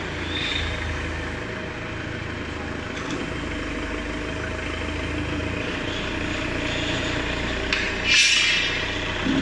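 A CNC hydraulic guillotine shear running, its hydraulic pump giving a steady hum. About eight seconds in comes a short, loud burst of noise, with lighter knocks just before it.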